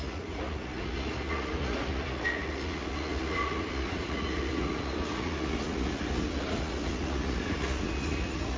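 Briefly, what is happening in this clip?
Franklin Avenue Shuttle subway train approaching a station platform out of a tunnel.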